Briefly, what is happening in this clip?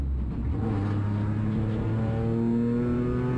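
Citroën C1 race car's three-cylinder engine under hard acceleration.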